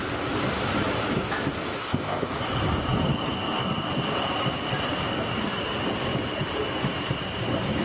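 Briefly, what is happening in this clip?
South Western Railway Siemens Desiro electric multiple unit passing at low speed: steady rumble and clatter of wheels over the rails.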